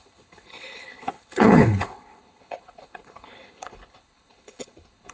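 Clear plastic blister packaging being handled: faint rustling and scattered light clicks and taps, with one short, loud falling sound about one and a half seconds in.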